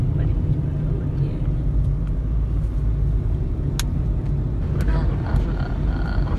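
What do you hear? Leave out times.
Steady low rumble of road and engine noise inside a car's cabin while it is driven.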